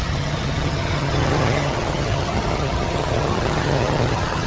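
Street traffic, with a motor vehicle's engine running close by as a steady low rumble.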